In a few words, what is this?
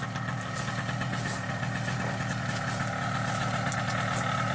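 engine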